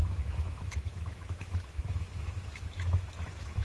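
Water splashing and dripping around a kayak on choppy water, with small scattered splashes over a steady low rumble; the loudest splash comes right at the start.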